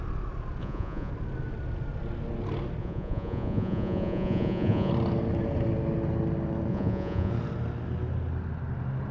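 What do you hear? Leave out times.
Boom PYT Revolution 50cc scooter engine pulling away from a stop.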